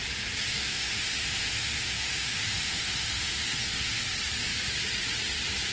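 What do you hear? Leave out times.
Steady, even hissing noise that starts and stops abruptly.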